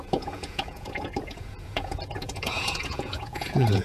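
Algae-contaminated hydraulic fluid from a John Deere 5520 tractor pouring out of a drain plug into a plastic bucket: a steady splashing trickle with scattered drips and plops as clumps of algae come through. A brief low falling sound near the end is the loudest moment.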